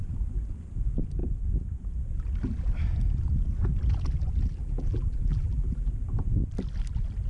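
Wind buffeting the microphone and water slapping against a kayak, with splashes as a hooked fish thrashes at the surface beside it.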